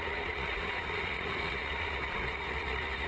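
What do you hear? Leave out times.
Small caged dirt-track race car's engine heard from on board, running steadily at speed through laps of the oval.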